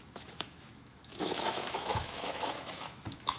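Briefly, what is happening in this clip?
Utility-knife blade cutting through carpet padding along the tack strip, a rough tearing, crinkling sound, with a few sharp ticks.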